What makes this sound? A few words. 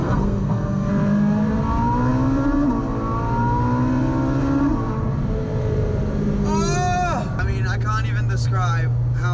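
car engine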